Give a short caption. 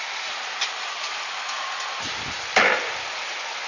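Meat cleaver chopping a leg of lamb on a wooden chopping board.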